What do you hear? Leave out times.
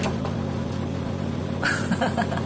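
Electric hair clipper buzzing steadily.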